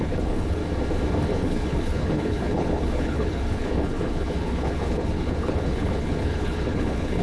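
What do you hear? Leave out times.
Running noise heard inside the car of a Bombardier rubber-tyred automated metro train under way.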